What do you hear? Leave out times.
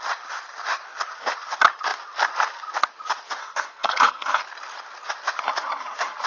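Footsteps crunching through dry bamboo leaf litter and grass, brushing past dry stalks, with irregular sharp cracks and snaps of dry twigs.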